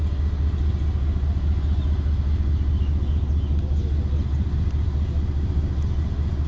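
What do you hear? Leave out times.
Diesel locomotive engine running with a steady low drone as the train rolls slowly past.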